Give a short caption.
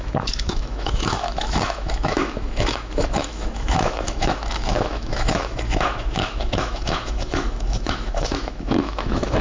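Close-miked eating sounds.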